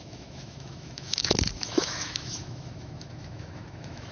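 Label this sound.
waves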